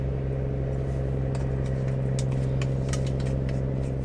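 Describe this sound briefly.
Steady low drone of a boat engine passing on the water close by, with a few light clicks and taps over it.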